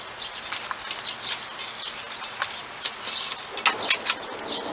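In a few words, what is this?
tying tool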